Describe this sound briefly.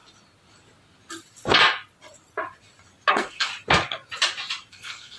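Clothes being handled: a handful of short rustles and soft knocks as garments are picked up and laid down on a bedsheet.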